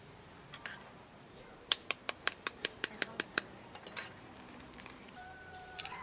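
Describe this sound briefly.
A salted duck egg's shell tapped rapidly with a hard utensil, about ten quick sharp taps in a row, cracking the shell open; a few lighter clicks of shell being picked away before and after.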